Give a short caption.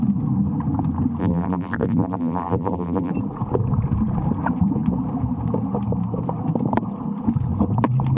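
Muffled underwater sound picked up through a camera's underwater housing: a steady low rumble with frequent sharp clicks and taps at irregular intervals.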